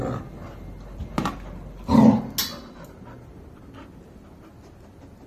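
Labrador dog vocalising during rough play: a few soft short sounds at the start, then one short, loud vocal burst a little over one and a half seconds in, followed by a sharp click.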